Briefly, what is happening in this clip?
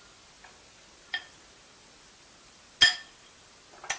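A metal spoon clinking against a wire grill rack while spreading vegetable topping on bread: about eight sharp, ringing clinks at irregular intervals.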